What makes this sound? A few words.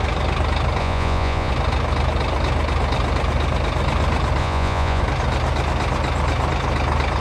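diesel engine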